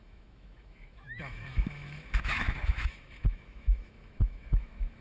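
Hollow knocks and thumps on a small aluminum boat's hull as people climb aboard and shift their weight, about four sharp thumps in the second half, after a brief burst of scraping or rustling noise.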